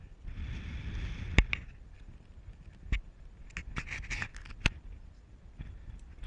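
Wind on an outdoor camera microphone, a rumbling hiss that comes and goes in the first two seconds, followed by a run of sharp clicks and knocks through the middle and later part.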